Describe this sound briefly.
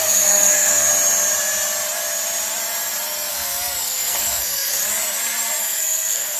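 Small foldable TC-3 quadcopter drone's motors and propellers starting up suddenly and whining steadily as it takes off and hovers.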